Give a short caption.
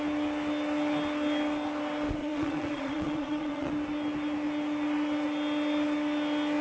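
Makita CL108FD 10.8 V cordless stick vacuum running steadily with a constant motor hum and rushing air as its floor head sucks up scattered debris from a wooden floor, with a few brief clicks.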